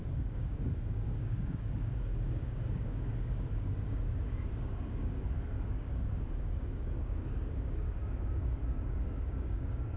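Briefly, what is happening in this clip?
Airbus A330 jet engines running at low power as the airliner taxis: a steady deep rumble.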